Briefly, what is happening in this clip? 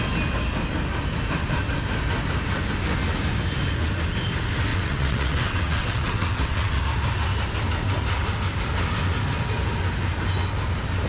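Double-stack intermodal freight train's well cars rolling past: a steady low rumble of steel wheels on the rails.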